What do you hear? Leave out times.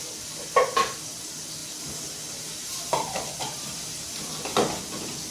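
Food sizzling steadily in a frying pan, under scattered clicks and knocks of metal tongs and a wooden spoon against stainless steel pans and a pot as the food is turned and stirred.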